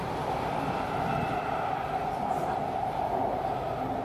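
Steady cabin noise inside a Kawasaki C751B metro car at a station platform: an even, unbroken hum and rush with no clear wheel beats.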